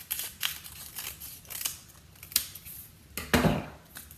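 Scissors snipping through a thick stack of accordion-folded paper, a series of short sharp cuts, with a louder thump about three and a half seconds in.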